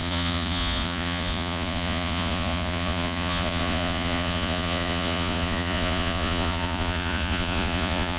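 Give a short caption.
Vertical band sawmill running steadily while a teak log is sawn lengthwise into boards: an even machine drone with a low, regular rhythm, and a few short louder hisses as the blade cuts.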